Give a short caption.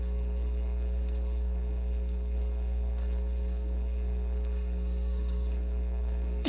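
Steady electrical mains hum, a low buzz with a stack of steady overtones, carried on the sound system.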